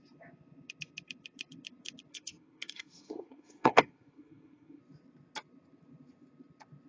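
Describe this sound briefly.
Hot glue gun and wooden craft sticks being handled on a wooden desk.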